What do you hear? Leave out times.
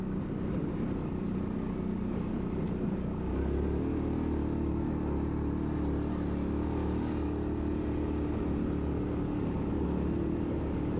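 ATV engine running at a low, fairly steady speed as the quad rides over a dirt trail.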